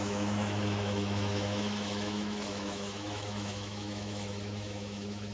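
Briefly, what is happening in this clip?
Hart 20-inch 40 V brushless battery push mower spinning up.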